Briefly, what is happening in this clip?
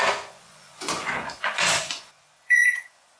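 A few knocks and clunks.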